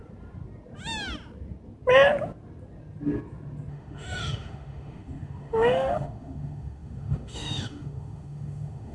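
Young kittens meowing: about six short meows spaced a second or two apart. Higher, falling calls alternate with lower, louder ones.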